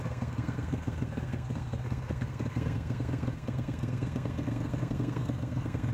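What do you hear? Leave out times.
YCF SP1 150 pit bike's single-cylinder four-stroke engine running steadily on a newly fitted Keihin PE28 carburettor, warming up with its idle not yet set.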